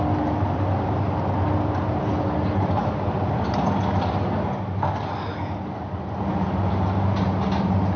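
An engine running steadily, a low hum whose pitch shifts a little and which eases briefly past the middle, with a few light clicks.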